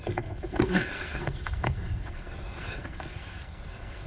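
Thin twigs and branches rustling and knocking close to the helmet microphone, with one sharp snap just under a second in.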